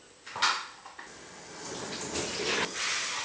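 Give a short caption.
Three sharp knocks on a stainless-steel sink.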